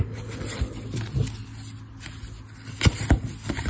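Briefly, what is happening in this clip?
2023 Topps Update baseball cards being flipped through one at a time in a hand-held stack.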